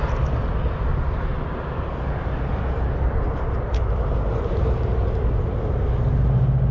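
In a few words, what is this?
drone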